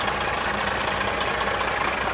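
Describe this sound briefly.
A 1992 Kenworth T600's 370 hp Detroit Diesel DDEC engine idling steadily.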